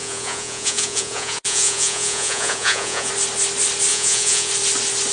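Power sander running flat on a steel car door panel: a loud rasping hiss over a steady motor whine. It breaks off for an instant about a second in, then stops abruptly just before the end.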